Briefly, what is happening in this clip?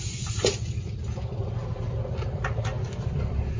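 A low, steady engine rumble.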